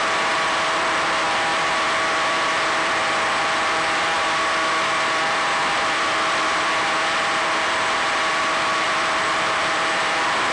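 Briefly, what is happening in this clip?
Easystar RC plane's electric motor and propeller running at steady throttle: a constant drone of several fixed tones over an even hiss.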